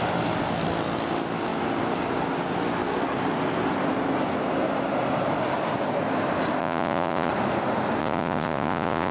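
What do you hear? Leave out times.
Steady heavy expressway traffic: trucks and cars passing with continuous tyre and engine noise.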